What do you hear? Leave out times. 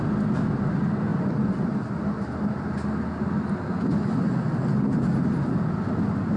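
A city route bus heard from inside its cabin while driving: a steady engine drone over road and tyre noise, with a few short knocks and rattles.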